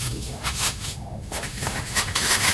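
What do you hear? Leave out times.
A piece of cardboard scraping and sliding against crocheted yarn fabric as hands tuck it into a hat brim: faint, irregular rustling and scuffing.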